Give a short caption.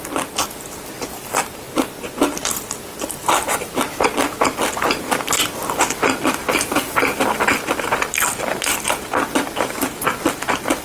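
Close-up biting and chewing of a chocolate-coated ring doughnut with a crunchy rice-crisp topping: a steady run of small crisp crunches and chewing clicks.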